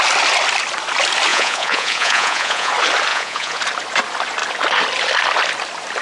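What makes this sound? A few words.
water splashing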